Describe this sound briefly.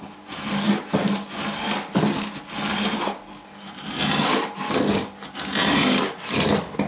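Hand router plane shaving a groove in soft wood.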